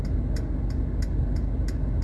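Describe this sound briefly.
Steady low rumble inside a car's cabin as it idles in stopped traffic.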